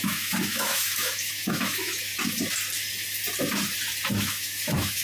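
Curry paste sizzling in a wok, a soft steady hiss, with a few scattered clicks and knocks.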